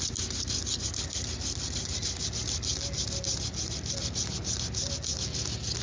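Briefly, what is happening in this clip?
A knife blade scraping the scales off a rohu fish, in a rapid run of faint rasping strokes.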